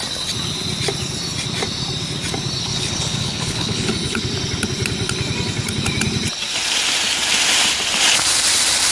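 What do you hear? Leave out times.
Steady chorus of insects chirring.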